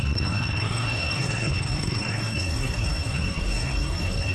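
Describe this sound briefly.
Steady outdoor background: a continuous low rumble with a constant high, thin whine over it.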